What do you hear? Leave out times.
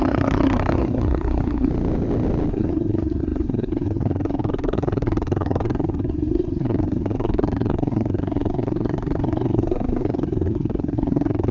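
Yamaha Raptor 660 quad's single-cylinder four-stroke engine running hard on a dirt trail, its revs rising and falling as the throttle is worked, with knocks and rattles from the rough ground.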